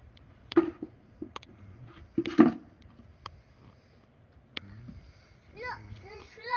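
Children's voices calling out, with two loud short shouts and then a run of rising-and-falling chattering calls near the end. Sharp clicks are scattered throughout.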